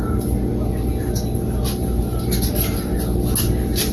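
Seasoned salt shaken from a shaker bottle over a pan of flour: a scatter of short, faint rattles and ticks as the granules fall.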